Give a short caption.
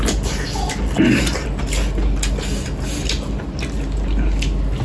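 Close-up wet eating sounds: the mouth clicks and smacks of chewing, and the squelch of bare fingers working mutton curry and rice, as a run of small sharp clicks.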